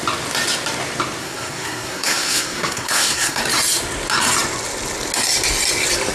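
A perforated steel spatula stirring wet, nearly-dry biryani rice in a large stainless steel pot, with a string of scrapes and clinks of metal against the pot over a steady sizzle from the simmering rice.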